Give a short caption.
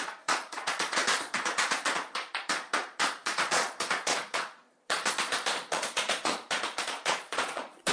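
Irish step dancing.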